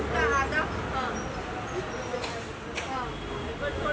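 Indistinct voices talking over the steady low rumble of a vehicle engine in street traffic.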